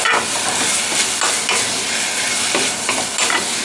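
Diced Granny Smith apples sizzling in butter in a stainless steel saucepan, stirred with a wooden spoon that knocks against the pan several times.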